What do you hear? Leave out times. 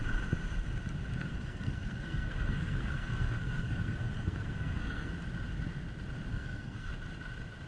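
Wind buffeting the microphone while skis hiss and scrape over groomed snow.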